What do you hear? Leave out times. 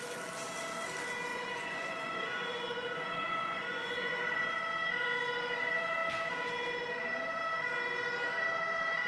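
German-style two-tone fire engine siren ("tatü-tata") played by an RC fire truck model's sound module, alternating steadily between two pitches. A steady high tone runs under it throughout.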